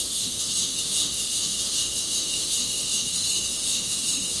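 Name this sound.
knife sharpening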